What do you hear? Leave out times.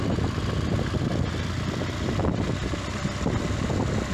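Motorcycle on the move, its engine running under a loud, uneven rush of wind buffeting the microphone.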